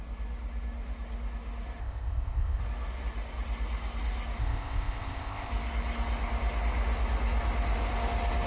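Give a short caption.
Freight-type track-maintenance train of ballast-cleaning wagons, hauled by the DB Bahnbau class 233 'Ludmilla' diesel locomotive 233 493, passing on the rails. The rumble builds as it approaches.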